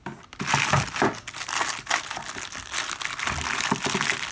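Clear plastic packaging bag crinkling and rustling as it is handled and worked open, with two sharper crackles about a second in.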